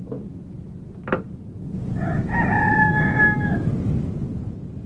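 A rooster crowing once, a single drawn-out call of nearly two seconds. A short knock comes about a second before it.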